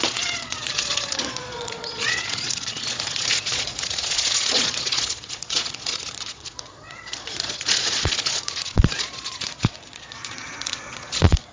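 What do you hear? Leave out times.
Plastic bag crinkling as a bag-gloved hand picks apart a cooked fish over a bowl of rice.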